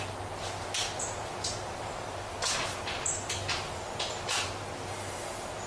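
A handful of faint, irregular clicks and light taps from hand tools being handled, over a low steady hum.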